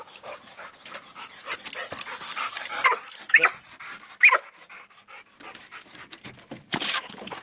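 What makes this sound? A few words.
dog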